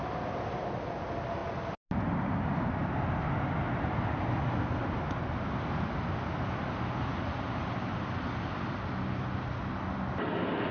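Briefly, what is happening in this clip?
The jet engines of an Airbus A330-300 airliner on final approach and touchdown: a steady engine noise with a whine sliding slowly down in pitch.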